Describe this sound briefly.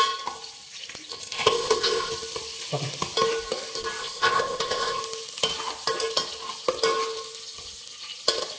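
Food sizzling in hot oil in an aluminium pot while a steel ladle stirs it, clinking and scraping against the pot with short metallic rings.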